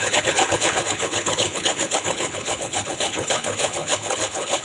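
A piece of petha (candied ash gourd) being rubbed back and forth on a handheld box grater, a rasping scrape in rapid, regular strokes.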